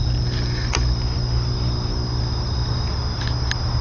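Steady high-pitched trilling of crickets over a low outdoor hum, with one sharp click about a second in and a fainter click near the end.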